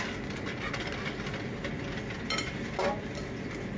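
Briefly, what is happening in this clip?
Cooked crabs being taken out of a wok: scattered clinks and knocks of metal and crab shell against the wok.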